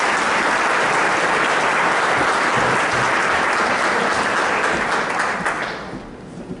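Large audience applauding at a steady level, then dying away about five and a half seconds in.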